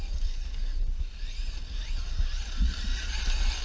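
Wind rumbling on the microphone. From about half a second in, an electric Traxxas E-Revo RC truck adds a rising hiss as it drives over gravel, loudest near the end.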